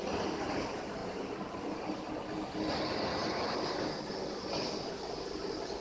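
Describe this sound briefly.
Copper wire recycling line running: the belt conveyor and granulator machinery give a loud, steady mechanical rumble and clatter over a constant hum.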